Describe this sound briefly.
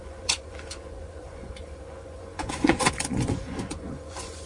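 Scattered light clicks and knocks, bunched in a few clusters, over a steady low hum.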